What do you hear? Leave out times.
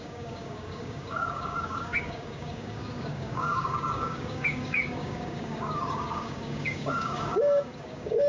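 Caged ringneck dove (puter pelung, Streptopelia risoria) cooing.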